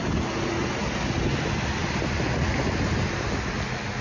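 Wind buffeting the microphone outdoors as a steady low rumble, with a faint constant low hum underneath.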